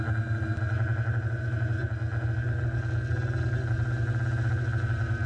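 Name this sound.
drone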